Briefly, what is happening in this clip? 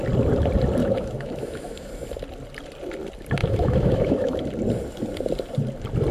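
Underwater sound in a camera housing.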